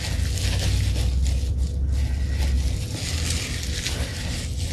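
Wrapping being crinkled and torn by hand as a small package is opened, with a faint, continuous crackle of many small clicks.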